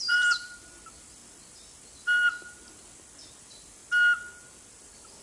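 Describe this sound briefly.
Eurasian pygmy owl singing.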